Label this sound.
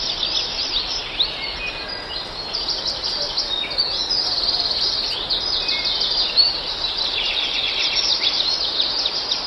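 birds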